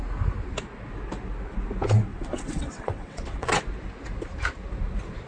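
Handling noise from work on an opened laptop: scattered small clicks and knocks, with one louder thump about two seconds in.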